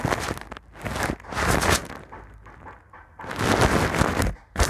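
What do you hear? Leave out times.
A brush rubbed directly on a foam microphone windscreen, giving a loud, dense scratchy crackle.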